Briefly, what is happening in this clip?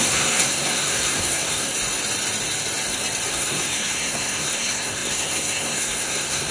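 Bathroom tap running steadily into the sink while the face is rinsed between shaving passes.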